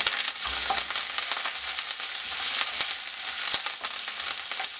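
Tempering for lemon rice sizzling in hot oil in a nonstick wok: freshly added curry leaves frying with chillies, cashews, peanuts and dals, stirred with a spatula. A steady sizzle runs under scattered sharp clicks.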